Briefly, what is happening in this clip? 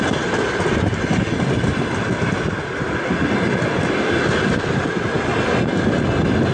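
ChS8 electric locomotive and its passenger coaches rolling past at speed, wheels clattering over the rails.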